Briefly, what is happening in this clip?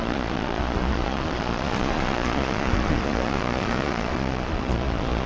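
Steady loud rush of an alpine mountain stream, heard close up at a ford.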